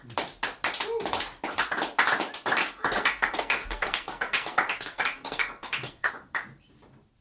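Tenor saxophone keys and pads slapped shut without a blown tone, a fast, uneven patter of pops and clicks that stops about a second before the end.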